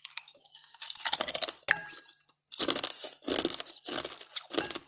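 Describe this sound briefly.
Hard, clear ice being bitten and chewed close to the microphone.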